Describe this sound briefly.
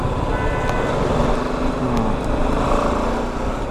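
BMW G 310 GS single-cylinder motorcycle riding through city traffic, its engine and road noise running steadily.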